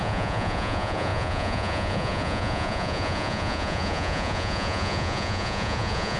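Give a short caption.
Steady, loud din of a ship's engine room with its diesel machinery running: a deep rumble under a dense mechanical roar and a thin, steady high whine. It holds level throughout, with no single knock or event standing out.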